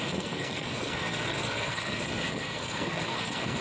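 Military transport helicopter running on the ground with its main rotor turning: a steady engine and rotor noise.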